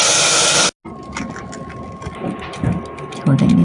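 Water poured onto hot fried turnip and masala in an aluminium pressure-cooker pot sizzles and hisses loudly, then cuts off suddenly about a second in. After that there are only faint clicks and a thin steady hum.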